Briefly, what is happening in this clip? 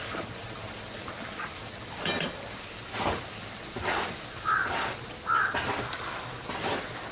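Crows cawing outside, two pairs of short caws, while a flat metal spatula stirs and scrapes through a thick meat curry in a metal cooking pot.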